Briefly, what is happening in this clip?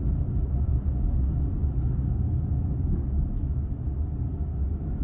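Tram running along its rails, heard from inside: a steady low rumble of wheels and running gear with a faint steady high whine.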